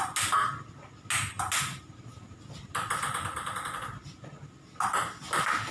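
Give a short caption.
Table tennis ball bouncing off a Tibhar table and rubber-faced paddles: a few spaced bounces while a serve is readied.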